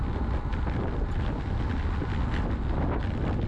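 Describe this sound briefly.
Wind buffeting the action camera's microphone on a moving road bike: a steady, heavy low rumble with a rushing hiss over it.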